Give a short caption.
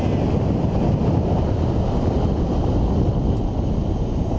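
Wind buffeting the microphone over the road and engine rumble of a 1999 Mazda Miata moving at speed.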